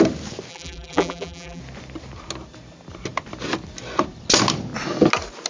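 Pneumatic air nailer firing into plywood: a sharp shot about four and a half seconds in. Lighter knocks and clicks come before it, about a second apart at first.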